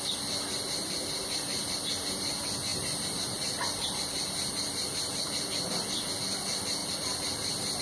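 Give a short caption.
Steady insect chorus outdoors: a fast, even trill with a high hiss above it, unchanging throughout.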